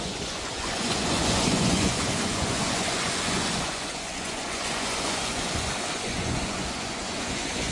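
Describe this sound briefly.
Sea waves washing in, with wind rumbling on the microphone.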